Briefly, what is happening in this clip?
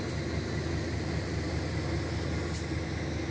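Diesel-electric locomotive running with a steady low drone as the train pulls out of the station.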